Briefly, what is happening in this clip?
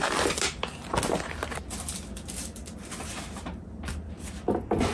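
Paper cards, letters and envelopes being handled and sorted by hand.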